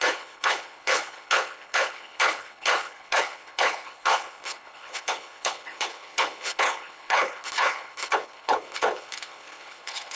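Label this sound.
hand tool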